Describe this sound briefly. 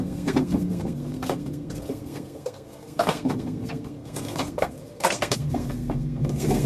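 Plastic wrap and cardboard packaging being handled, rustling, with scattered knocks and scrapes.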